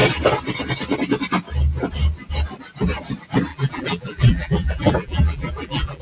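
A stick of yellow chalk scribbling rapidly back and forth on a black plastic tuff tray, colouring in a taped shape: a scratchy rasp of many quick strokes, sharpest in the first second or two, with a few dull low bumps as the tray is knocked.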